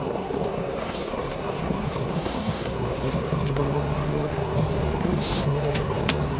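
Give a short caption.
Patrol car driving on a snowy road, heard from inside the cabin: a steady low engine and road rumble, with a few short clicks and knocks at irregular moments.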